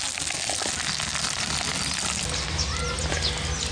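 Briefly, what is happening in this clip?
Hot liquid hissing and bubbling in a metal pot over a wood fire, with many small crackles.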